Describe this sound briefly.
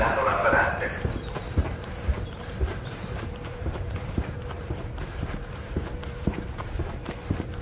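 Footsteps walking steadily on a paved station platform.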